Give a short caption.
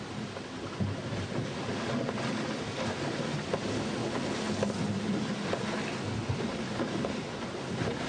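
Steady loud rush of wind and water on a CATRI 24 trimaran's hull as it sails fast through rough, breaking seas, heard from inside the cabin, with a few louder knocks as waves strike.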